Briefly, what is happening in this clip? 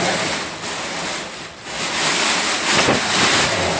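Large white plastic bag rustling and crinkling as it is worked off a gift.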